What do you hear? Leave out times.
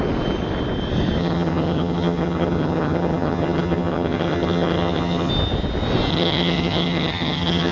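McDonnell Douglas MD-83's two rear-mounted Pratt & Whitney JT8D-219 turbofans spooling up to takeoff power.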